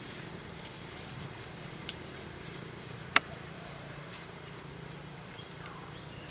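Insects chirping in a steady, evenly pulsing trill, over a low steady hum. A single sharp click about three and a half seconds in stands out as the loudest sound.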